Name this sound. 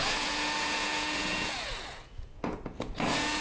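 electric screwdriver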